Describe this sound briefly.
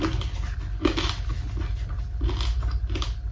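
A person chewing and crunching food close to the microphone.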